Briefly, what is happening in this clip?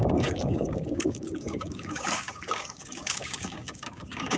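Sea water sloshing and trickling against a small boat's hull, with scattered light clicks.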